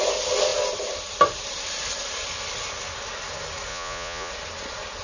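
Condensed milk sizzling as it is poured into hot caramelized sugar in a pan: a steady hiss that slowly dies down. One light knock about a second in.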